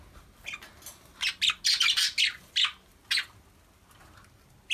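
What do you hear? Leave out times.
Cockatiels chirping and squawking in short bursts.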